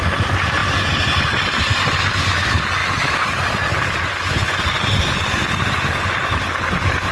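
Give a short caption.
Steady road noise from riding on the back of a moving motorcycle taxi in traffic: wind rushing over the microphone, with gusty low rumbles, and the motorcycle's engine running underneath.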